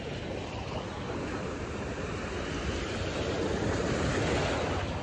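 Gentle surf washing in shallow seawater, mixed with wind buffeting the microphone; the wash builds to a peak about four seconds in, then eases.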